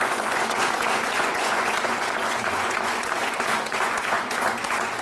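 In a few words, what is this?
applause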